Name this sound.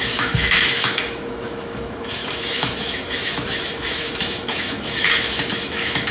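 air pump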